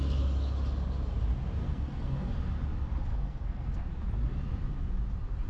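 Steady low road and engine rumble inside the cabin of a moving truck. The sound cuts out suddenly for a moment near the end.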